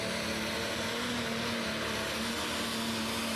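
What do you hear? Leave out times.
Light Pro class pulling tractor's turbocharged diesel engine at full throttle, holding a steady high pitch as it drags the weight-transfer sled down the track.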